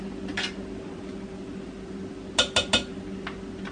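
Kitchenware clinking as seasonings are handled and added to a slow cooker: a light click about half a second in, then three quick sharp clinks about two and a half seconds in, over a steady low hum.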